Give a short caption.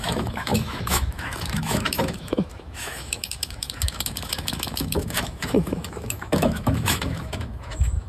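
Two dogs play-wrestling on a wooden deck: their claws click and scrabble on the boards in quick runs, with a few short, soft play growls.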